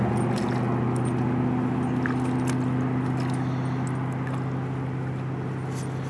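A steady engine hum, even in pitch and slowly fading, with a few faint clicks and rustles over it.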